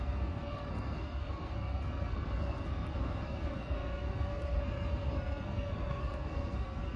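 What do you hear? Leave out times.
JR West 223 series electric train running, heard from the driver's cab.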